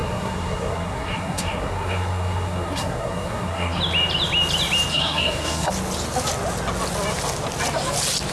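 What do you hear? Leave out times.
Birds calling.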